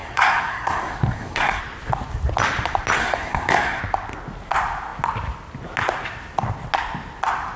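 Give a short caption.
Table tennis balls bounced up and down on two rackets.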